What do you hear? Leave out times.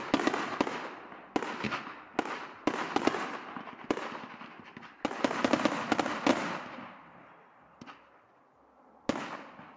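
Aerial fireworks shots firing in rapid succession.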